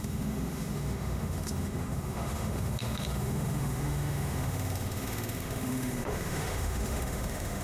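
A steady low motor rumble, like an engine idling, with a few small clicks about two and a half seconds in and a sharper knock about five and a half seconds in.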